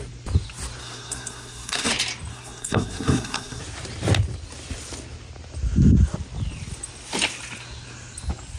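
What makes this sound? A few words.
plant pots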